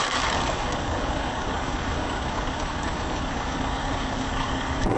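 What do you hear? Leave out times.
Dashcam recordings of cars on the road with crash impacts.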